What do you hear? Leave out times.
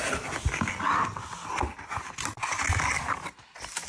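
Cardboard box and its paper and plastic wrappings handled and unpacked by hand: paper rustling and crinkling and tape tearing, in irregular short bursts with pauses between.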